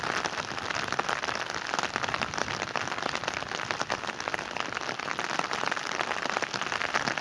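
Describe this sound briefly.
Steady rain with a dense patter of drops and no let-up.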